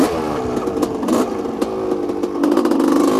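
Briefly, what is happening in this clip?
1985 Honda CR250R's 250 cc single-cylinder two-stroke engine ridden hard, its revs climbing and dropping several times.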